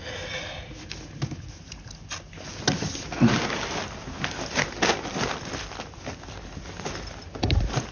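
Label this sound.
paper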